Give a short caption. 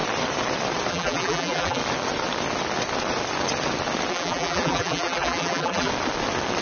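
Heavy rain falling steadily on a paved road and leafy vegetation, a dense even hiss with many close individual drops ticking through it.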